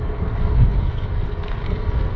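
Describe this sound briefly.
Wind rumbling on the microphone of a camera carried along a trail.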